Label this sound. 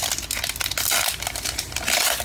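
foil wrapper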